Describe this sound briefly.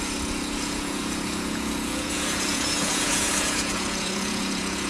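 Kobelco SK200 hydraulic excavator's diesel engine running steadily as it digs and swings.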